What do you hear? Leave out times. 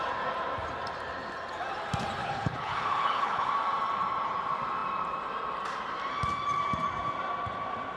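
Volleyball court sounds between rallies: scattered sharp ball bounces and hits on the court floor, over players' voices calling and chatting.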